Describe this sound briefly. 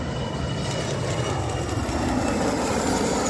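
Boeing 737-300's CFM56 turbofan engines on landing approach.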